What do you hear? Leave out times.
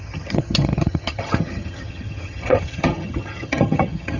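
Scattered light knocks and clicks with brief rustling, irregular and unhurried.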